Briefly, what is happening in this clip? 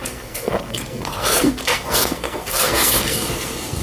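Close-miked eating: a person chewing a mouthful of braised pork and purple rice.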